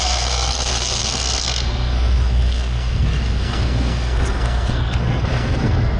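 Wind buffeting the microphone aboard a small aluminium boat at sea, over a steady low hum and the wash of water. A high hissing rush stops suddenly about one and a half seconds in.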